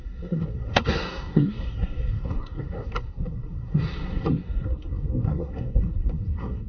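Wind rumbling on the microphone, with scattered knocks and clicks on the deck of a small boat; the sharpest knock comes about half a second in.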